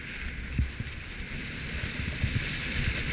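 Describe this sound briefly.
Skis hissing and scraping over groomed snow at speed, with wind rumbling and buffeting on the microphone.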